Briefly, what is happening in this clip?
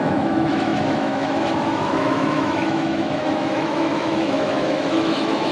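Eerie dramatic soundtrack: sustained low droning tones under a high, wavering whine that slides up and down again and again.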